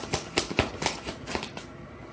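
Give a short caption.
A deck of tarot cards being shuffled by hand.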